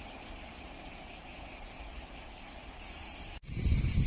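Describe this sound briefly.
Cicadas buzzing steadily in summer heat, with a train approaching from the distance.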